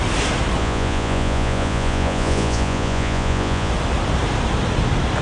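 Steady busy-street noise of road traffic, with a short click about half a second in.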